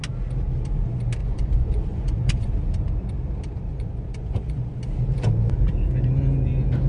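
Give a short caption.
Car cabin noise while driving: a steady low engine and road rumble, with scattered light clicks.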